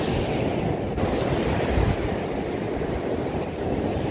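Surf breaking on a sandy beach, a steady wash of small waves, with wind buffeting the microphone in a brief gust about halfway through.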